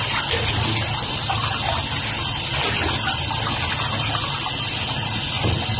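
Water running from a handheld shower head and the bath tap, spraying onto soaked clothing and splashing into a part-filled bathtub: a steady rush, with two brief louder moments, about half a second in and near the end.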